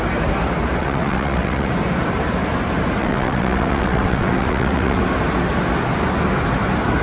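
Passenger train rolling along the platform: a steady rumble of its wheels and running gear.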